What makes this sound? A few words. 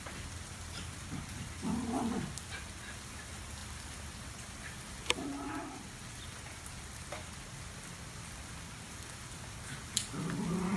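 dog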